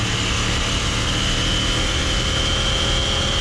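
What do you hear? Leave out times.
Motorcycle engine running under way with wind rushing past the camera, the engine pitch rising and falling several times with the throttle through the bends.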